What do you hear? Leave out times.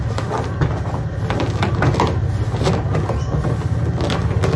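A large plastic silage drum being tipped over and rolled on paving.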